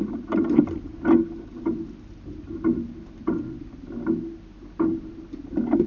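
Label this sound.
boat hull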